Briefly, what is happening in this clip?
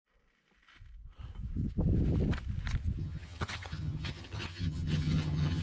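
Footsteps crunching and scraping on icy, slick snow.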